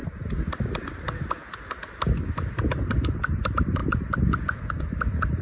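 Rapid, even clicking, about five clicks a second, starting about half a second in and growing louder, over a low rumble of wind on the microphone.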